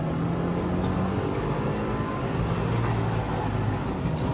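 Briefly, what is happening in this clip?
Trabant 601's two-stroke two-cylinder engine running while driving, heard from inside the cabin over road noise, its pitch shifting up and down a few times.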